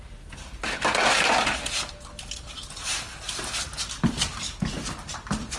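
A brief rustle, then shoes knocking on a hard corridor floor as a person runs off, about one to two steps a second.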